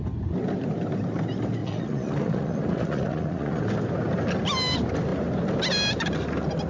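Two short, high gull calls about five and six seconds in, over a loud, steady rumbling noise. The sound cuts off abruptly shortly before the end.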